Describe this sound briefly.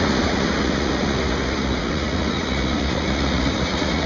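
Freight train of sliding-wall boxcars rolling past at speed: a steady rushing rumble of steel wheels on the rails.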